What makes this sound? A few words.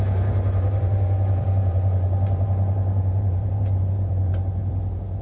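diesel train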